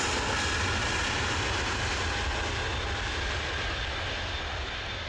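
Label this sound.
jet engine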